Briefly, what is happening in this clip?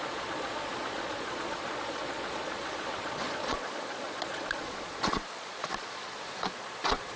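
Motorcycle engine running steadily with a buzzing hum, under the hiss of rain.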